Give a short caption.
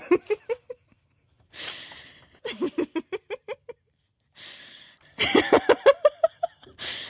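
Human laughter in repeated bursts, each a quick run of ha-ha pulses, with short pauses between bursts.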